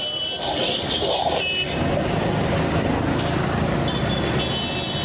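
Steel ladle stirring and scraping around an iron wok, with brief high metallic ringing now and then, over steady road traffic noise.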